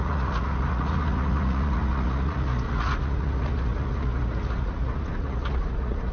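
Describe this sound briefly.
Mack tanker truck's diesel engine running as it drives past on a wet road, with tyres hissing on the wet surface.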